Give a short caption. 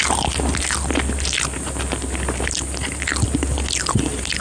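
Close-miked eating of rice, fish and raw onion by hand: many sharp, irregular crunches from biting and chewing crisp food. The crunches come in quick clusters with short gaps between them.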